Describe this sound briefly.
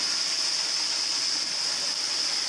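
Water pouring steadily from a wide spillway outlet into a pond, a constant splashing rush.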